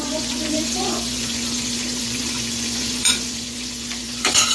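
A serving utensil clinks on cookware as green beans are spooned onto a plate: one sharp clink about three seconds in and a double clink near the end. Underneath runs a steady hiss and a low hum.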